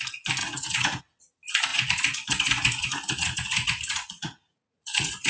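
Typing on a computer keyboard: fast runs of key clicks in three bursts, broken by short pauses about a second in and just before four and a half seconds in.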